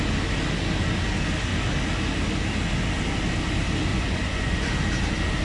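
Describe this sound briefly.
Fire engines running at a fire scene, a steady low engine drone with a faint steady whine above it.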